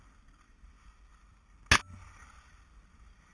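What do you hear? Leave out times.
Skis sliding over groomed snow, an even swishing rush with wind on the helmet camera's microphone.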